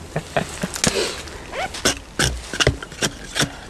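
Dry wood being broken up as kindling for a campfire: irregular sharp snaps and cracks, two or three a second, with a short rustle about a second in.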